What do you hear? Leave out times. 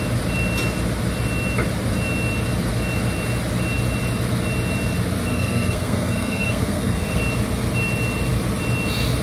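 A heavy truck's reversing alarm gives a steady high beep, repeating evenly, over the truck's engine running.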